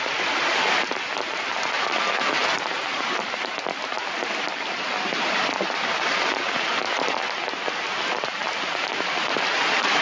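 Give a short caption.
Steady rain.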